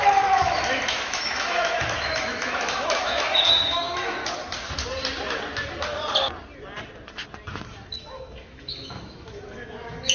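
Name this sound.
volleyball game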